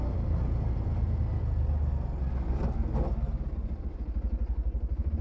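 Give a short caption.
Bajaj Pulsar 125's single-cylinder engine running as the motorcycle is ridden at low speed, its pitch rising and falling with the throttle over a steady low rumble.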